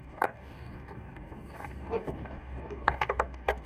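Small clicks and taps of a tether cable's connector being handled and fitted onto the plastic hull of a Gladius Mini underwater drone. There are a couple of single clicks, then a quick run of clicks near the end, over a steady low rumble.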